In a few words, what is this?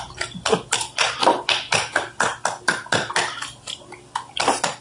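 chest patting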